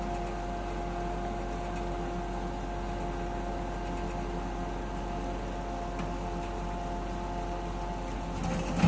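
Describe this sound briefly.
Road cold-milling machine running, its diesel engine and cutting drum making a steady drone with a few held tones as it mills the asphalt surface.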